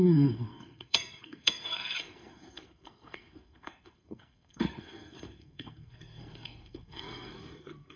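A man's long, falling 'mmm' of pleasure as he bites into a rolled slice of chicken tikka pizza. He then chews, with several sharp mouth clicks and crunches about one and two seconds in and again near the middle.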